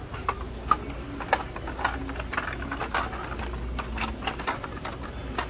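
Hot Wheels blister-pack cards being flipped through on metal peg hooks: irregular plastic clicks and clacks, with the loudest about half a second in, over a steady low hum.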